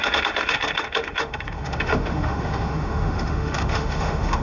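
Taylorcraft BC-12D's engine shutting down: the running sound cuts off and a quick run of clicks slows over about a second and a half as the propeller winds to a stop. A low steady rumble remains after that.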